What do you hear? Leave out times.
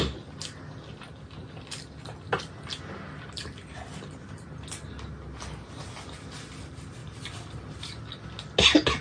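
Close-up eating sounds: a person biting and chewing chicken meat off the bone by hand.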